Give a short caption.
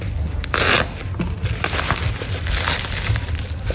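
A plastic courier mailer bag and bubble wrap being handled and crinkled by hand: irregular rustling with sharp crackles, over a low steady hum.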